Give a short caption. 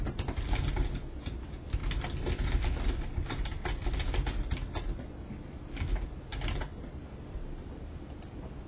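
Typing on a computer keyboard: a few scattered key clicks.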